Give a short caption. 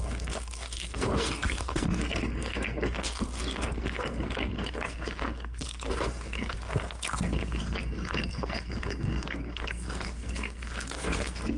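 Close-miked eating sounds of a person biting into and chewing a glazed roasted chicken drumstick.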